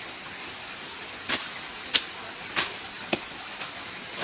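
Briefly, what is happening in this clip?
Insects trilling steadily in repeated pulsed bursts.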